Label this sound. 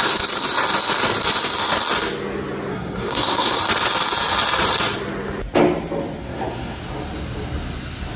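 air gun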